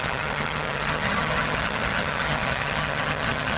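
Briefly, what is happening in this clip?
Case 4T-390 four-cylinder turbo diesel engine of a Case 580 Super M backhoe running steadily, its speed shifting a few times.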